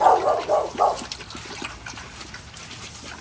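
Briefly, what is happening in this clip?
Several XL bully puppies drinking and eating together from a metal bucket and bowl.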